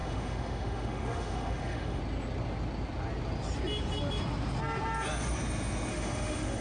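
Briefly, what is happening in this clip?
Ikarus 435 articulated bus's diesel engine running steadily, heard from inside the bus.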